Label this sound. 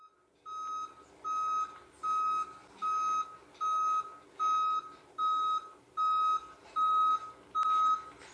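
reversing alarm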